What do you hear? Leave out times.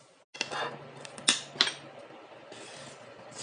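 Metal spring-handled batter scoop clicking and scraping as muffin batter is scooped and released into paper cupcake liners, with a few sharp clicks over a low steady hum.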